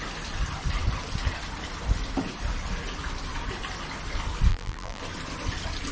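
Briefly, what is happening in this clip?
Water running steadily with a splashing hiss, with a few short low bumps now and then.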